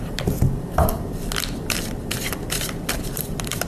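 A deck of oracle cards being shuffled by hand: a run of irregular light card slaps and clicks, with one sharper knock about a second in.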